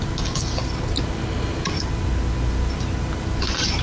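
A few faint, scattered clicks over a low steady hum, with a small cluster of clicks near the end.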